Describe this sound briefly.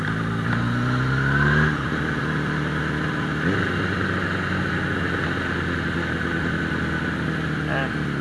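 Suzuki Bandit 650N's carbureted inline-four engine running steadily while riding.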